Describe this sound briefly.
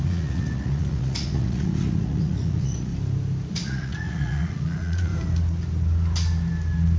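A steady low hum runs underneath.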